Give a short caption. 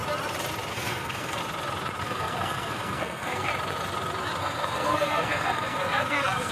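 Crowd voices over a truck-mounted crane's engine running while a statue is lifted.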